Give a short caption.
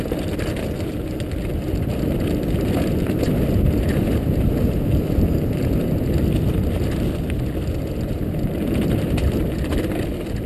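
Mountain bike rolling fast down a gravel trail, heard through a GoPro HD Hero 2 camera: a steady low rumble of tyres and rushing air, with scattered small clicks and rattles as the bike runs over stones.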